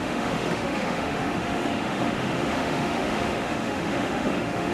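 Steady, continuous rumble of machinery on a factory floor, with no single sound standing out.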